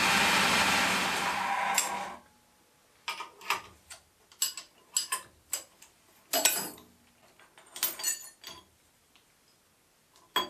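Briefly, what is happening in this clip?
Milling machine running with an end mill cutting a brass workpiece: a steady machine noise with a shrill tone that comes and goes.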